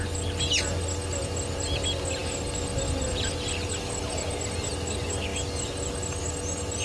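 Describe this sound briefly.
Outdoor bush ambience: an insect ticking steadily at a high pitch, with scattered short bird chirps and a few brief repeated whistled calls, over a constant low hum.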